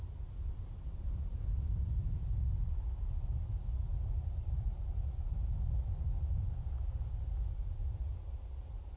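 Wind buffeting an outdoor microphone: a steady, gusting low rumble that eases slightly near the end.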